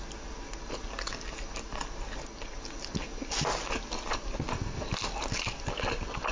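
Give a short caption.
Close-miked mukbang eating: a person biting and chewing braised meat and glass noodles, with dense, irregular wet clicks and some crunching.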